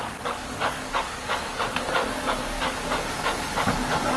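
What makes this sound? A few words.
steam locomotive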